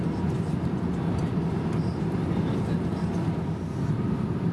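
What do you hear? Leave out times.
Steady low cabin noise of an Airbus A350-900 in cruise, with a faint steady tone on top and a few light clicks.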